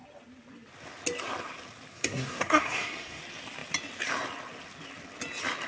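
Flat metal spatula stirring and scraping cauliflower and goat blood around a metal wok as it fries and sizzles. The stirring starts about half a second in, with several sharper scrapes against the pan.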